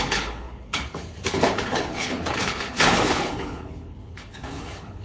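Stainless steel panel being slid and fitted into the base of a built-in gas grill: metal scraping and clattering in several strokes, the loudest about three seconds in.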